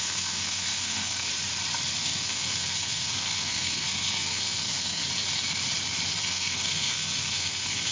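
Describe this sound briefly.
Skewered meat seekh kebabs sizzling in a lightly oiled frying pan over a medium gas flame, a steady even hiss.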